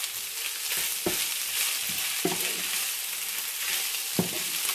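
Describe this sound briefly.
Fried rice with minced meat and basil sizzling in a frying pan while a wooden spatula stirs it, a steady hiss with occasional knocks of the spatula against the pan.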